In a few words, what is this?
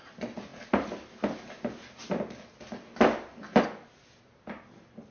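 spoon stirring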